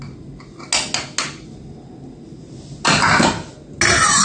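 Metal spoon clinking and scraping against a stainless steel bowl. A few light clicks come about a second in, then two louder clattering scrapes near the end.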